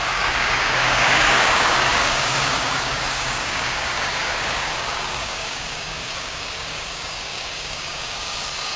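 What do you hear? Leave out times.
Boeing 737-900ER's CFM56 jet engines at takeoff power.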